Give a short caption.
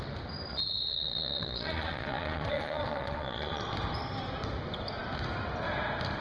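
Basketball being dribbled on a hardwood gym floor during play, with players' voices and calls ringing through the hall.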